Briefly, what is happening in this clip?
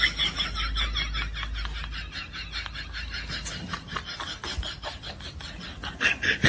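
People laughing in rapid, rhythmic fits.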